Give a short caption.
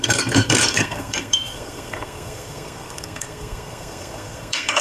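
An aluminium pressure cooker lid being set on the pot and twisted shut: scattered metal knocks and clicks, with several stretches of rattling and clattering.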